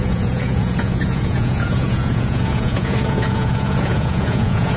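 Tractor engine running steadily, a loud low drone heard while riding behind it.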